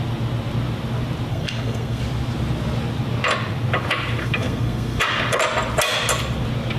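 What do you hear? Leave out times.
Irregular metallic clinks and taps of bolts and hand tools against the steel engine mount brackets as the mount bolts go in loosely, over a steady low hum.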